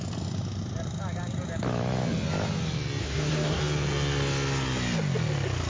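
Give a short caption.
Dirt bike engines running and revving.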